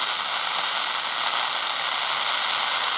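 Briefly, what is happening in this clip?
Shortwave receiver hissing with steady static while it is tuned upward across the 14 MHz band, no station coming through.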